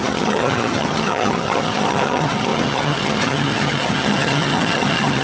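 Old two-stroke outboard motor running steadily with its air silencer off, being fogged with storage oil for winter.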